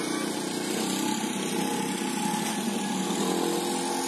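Small motor scooter engine running steadily as it rides past close by.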